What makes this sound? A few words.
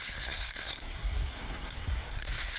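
fishing reel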